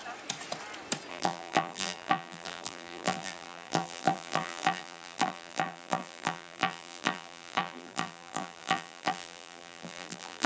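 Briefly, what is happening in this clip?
A meat cleaver chopping a cooked bone-in chicken into pieces on a thick round wooden chopping block.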